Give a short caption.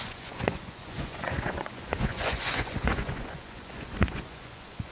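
Close rustling of dry leaf litter and ramp leaves being pushed aside by hand, with a few sharp knocks from the digging knife or handling.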